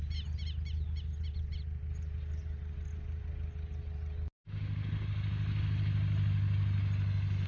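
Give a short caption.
Piston engine of a single-engine high-wing light plane running on a grass airstrip.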